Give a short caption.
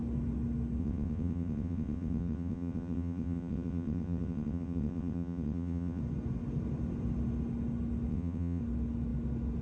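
Cabin noise of a Boeing 717-200 heard from a window seat beside its rear-mounted Rolls-Royce BR715 turbofan, on approach to land: a steady engine roar with a constant low hum running through it.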